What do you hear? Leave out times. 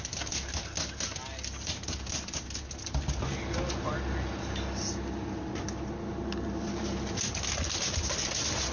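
A freshly caught tuna thrashing on the boat deck.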